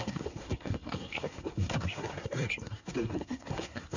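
Siberian husky pawing and biting at a cardboard shipping box to get it open: a quick, irregular run of cardboard scrapes and scuffs, with the dog's own noises mixed in.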